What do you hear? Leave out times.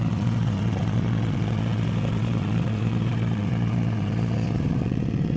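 Kubota K700 power tiller's single-cylinder diesel engine running steadily as it rotavates wet paddy mud.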